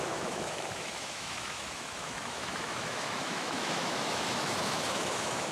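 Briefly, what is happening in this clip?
Waves breaking and washing up a pebbly beach.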